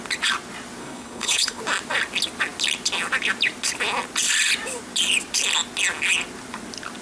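Talking budgerigar chattering in quick, high-pitched bursts of warbles and chirps mixed with mimicked speech-like sounds.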